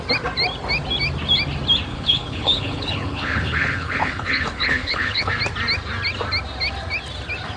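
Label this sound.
duckling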